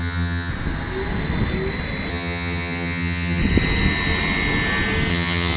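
A giant electric blender's motor and blades spinning up to speed, a steady mechanical hum with a high whine that grows stronger about halfway through.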